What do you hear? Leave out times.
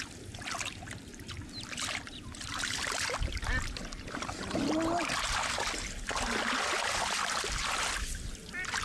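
Splashing and sloshing in shallow muddy water as hands search the mud for catfish.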